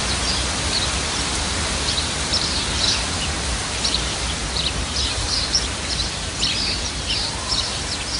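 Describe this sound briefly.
Birds chirping outdoors, many short high calls scattered throughout, over a steady low rumble and hiss.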